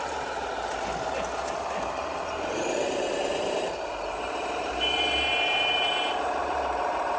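Radio-controlled scale Caterpillar track loader running, with a steady, slightly wavering motor whine. About four and a half seconds in, a high steady tone sounds for about a second and a half.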